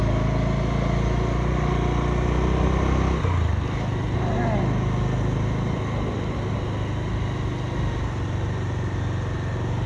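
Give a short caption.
A road vehicle's engine running steadily as it drives along a village road.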